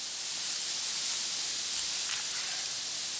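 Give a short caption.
Steady outdoor hiss with rustling in dry fallen leaves as someone moves about a log.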